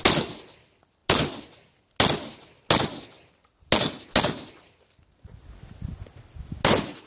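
Saiga-12 semi-automatic 12-gauge shotgun fired seven times, single shots roughly a second apart, with a pause of about two and a half seconds before the last shot.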